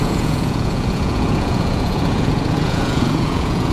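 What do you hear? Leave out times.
BMW G310 GS's single-cylinder engine running steadily as the motorcycle rides off slowly through street traffic.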